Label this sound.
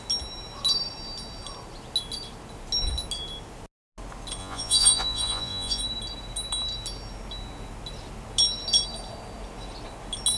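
chimes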